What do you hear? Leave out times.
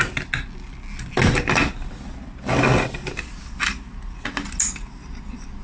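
Plastic Lego Duplo bricks and toy vehicle parts clicking and clacking as they are handled and pressed together, with many sharp clicks.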